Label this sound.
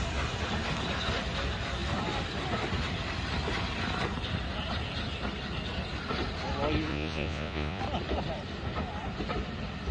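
steam locomotive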